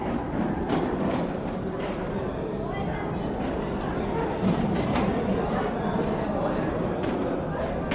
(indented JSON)
{
  "title": "beijing, forbidden city",
  "date": "2010-04-07 16:34:00",
  "description": "forbidden_city, leaving, people",
  "latitude": "39.91",
  "longitude": "116.39",
  "altitude": "53",
  "timezone": "Asia/Shanghai"
}